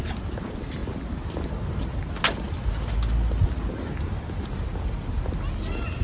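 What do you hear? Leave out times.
Footsteps on brick paving, a string of light irregular taps, with a low rumble that swells now and then.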